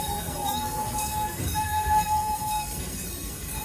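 Park passenger train running, with a steady low rumble from the cars on the track. Over it sounds a steady high squeal that breaks off briefly now and then.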